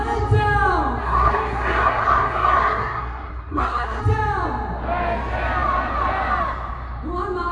Jinan Rd., Taipei City - Protest Speech
Shouting slogans, Binaural recordings, Sony PCM D50 + Soundman OKM II